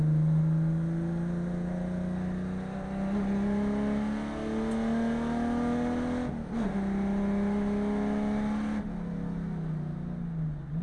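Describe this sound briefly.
Holden VN Commodore saloon race car engine heard from inside the cabin at racing speed. The revs climb through the gears.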